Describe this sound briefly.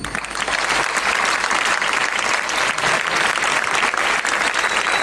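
Crowd applauding.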